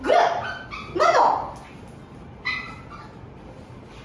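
Small mixed-breed dog barking: two sharp barks in the first second and a half, then a shorter, softer one near three seconds.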